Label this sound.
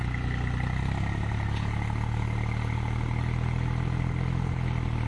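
tractor engine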